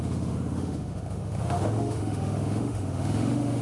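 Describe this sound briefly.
Harley-Davidson Street Bob's V-twin engine pulling the bike slowly up a steep, rocky track, the engine note rising and falling with the throttle.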